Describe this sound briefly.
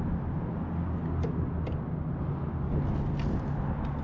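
Steady traffic noise from vehicles on the bridge road, a dense rumble with a low hum, with a few short high ticks scattered through it.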